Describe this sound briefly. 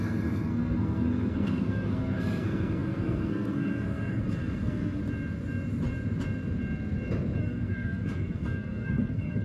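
Diesel-hauled container train passing close by.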